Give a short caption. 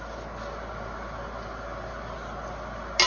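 Steady room hum with a few light clicks and clinks of blood-draw equipment being handled.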